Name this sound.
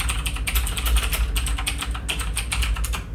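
keyboard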